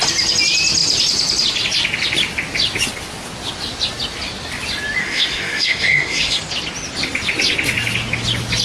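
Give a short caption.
Small songbirds chirping and calling throughout.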